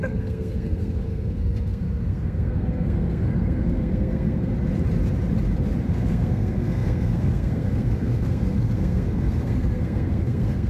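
Jet airliner cabin noise as the plane rolls along the runway: a steady low rumble of the engines and airflow, with a faint tone that slowly rises in pitch.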